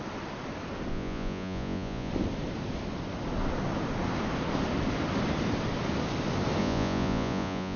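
Ocean surf washing in a steady rush that swells and eases, fading out near the end.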